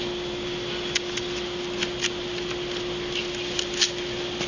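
Steady background hum with a constant tone, overlaid with scattered light clicks and crackles of hands pressing and handling foam-board wing panels and packing tape on a wooden workbench.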